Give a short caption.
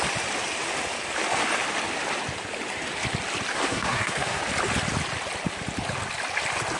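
Sea waves washing against the shore.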